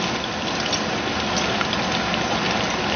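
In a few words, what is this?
frying egg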